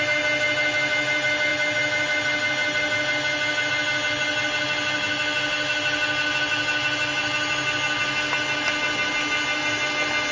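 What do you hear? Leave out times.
Single-spindle CNC wood lathe milling a wooden billiard cue blank: a steady whine from the cutting spindle over the noise of wood being cut.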